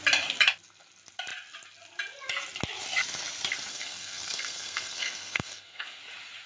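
Green mango slices frying in hot oil with shallots, chillies and curry leaves, sizzling as a spatula stirs them around the pan, with a couple of sharp clicks of the spatula against the pan.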